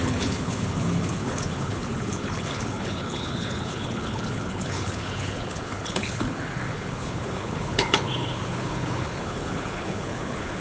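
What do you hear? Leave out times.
Food cooking in a pan.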